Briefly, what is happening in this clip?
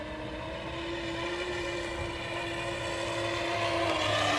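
Razor E225 electric scooter's chain-driven motor whining as it carries a rider toward and past the camera.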